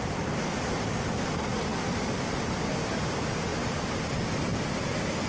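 Water thundering down a dam spillway from many open crest gates and crashing into the river below: a steady, heavy rush with no letup.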